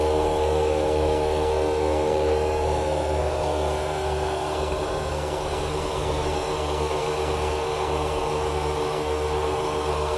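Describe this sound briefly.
Several cordless tyre inflators and an 18V Ryobi compressor running together as they pump up tyres: a steady motor drone with several hums layered over one another.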